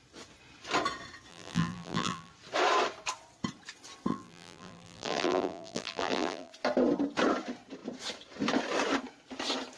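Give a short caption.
Metal parts and tools clanking and rattling as they are handled and set down: a dozen or so irregular knocks and clatters, some with a short metallic ring.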